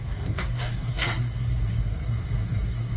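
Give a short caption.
Steady low background hum.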